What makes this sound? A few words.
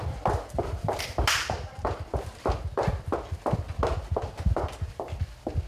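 footsteps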